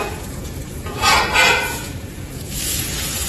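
Metal spatula scraping on the steel top of a Blackstone griddle as it slides under a pancake and flips it. There are a few short scrapes, and the loudest comes about one and a half seconds in.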